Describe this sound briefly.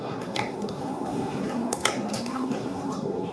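Close-up eating sounds of crispy fried chicken: the coating torn apart by hand and chewed, heard as scattered sharp clicks, crunches and mouth smacks.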